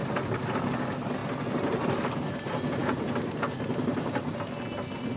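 Steam traction engine running: a steady hiss of steam over a low hum, with irregular metallic clicks and knocks.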